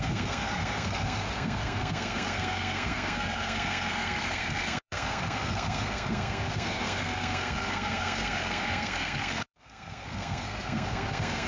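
Vintage Land Rover Series I engine running as the vehicle drives slowly along a dusty dirt track. The sound cuts out abruptly twice, about four and a half and nine and a half seconds in, and starts again each time.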